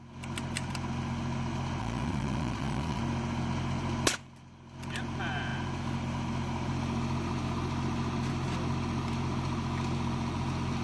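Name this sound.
rifle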